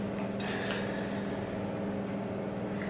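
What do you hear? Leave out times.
A steady low hum, with a few faint light clicks and taps scattered through it.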